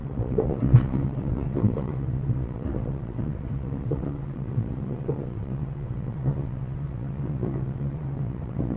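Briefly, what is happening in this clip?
Steady running noise of a JR West 227 series electric train, heard from inside its motor car KuMoHa 227-68: a continuous low rumble with a few sharp clacks.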